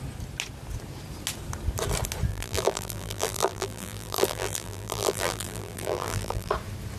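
Kitchen knife chopping crisp green vegetables on a wooden cutting board: irregular crunching knocks of the blade hitting the board, a few faint ones at first, then about one every half to one second.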